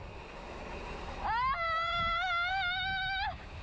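A woman screaming: one long scream of about two seconds that starts about one and a half seconds in, rises at the onset and is then held with a slight waver. Under it is the steady rush of wind and tyres on the concrete descent.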